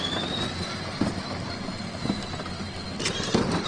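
Electric drive motor of a child's ride-on toy car (Tesla Model S replica) running as the car moves, a steady high whine that has just finished rising, over the rumble of its plastic wheels rolling on concrete. A few sharp clicks come about three seconds in.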